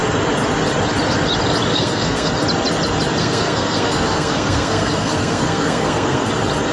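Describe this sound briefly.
Steady rushing outdoor background noise with a small bird calling over it, mostly in quick trilled chirps in several short bursts, and one downward call later on.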